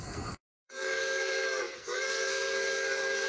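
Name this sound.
steam whistle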